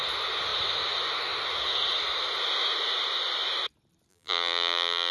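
Steady static hiss from a handheld scanner's loudspeaker tuned to low-band VHF FM, with no transmission coming through. About three and a half seconds in it cuts out for half a second, then comes back.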